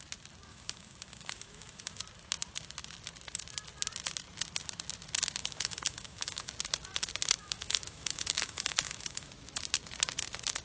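Brushwood fire of conifer branches crackling and popping. The pops come thicker and louder from about five and a half seconds in.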